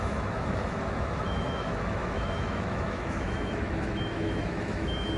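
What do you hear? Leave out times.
Articulated lorry reversing.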